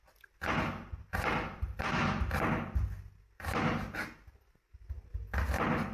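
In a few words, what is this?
thud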